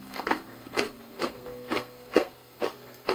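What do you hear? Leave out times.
Close-up crunching of a crisp baked savoury cracker (Arnott's Pizza Shapes) being bitten and chewed.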